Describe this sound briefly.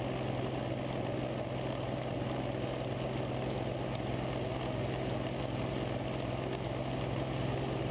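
Hovercraft's engine and thrust fan running steadily while under way, one constant drone that holds its pitch.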